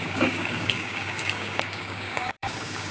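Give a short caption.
Besan-battered kakrol (spiny gourd) fritters deep-frying in hot oil in a kadai: steady sizzling with scattered crackles and pops.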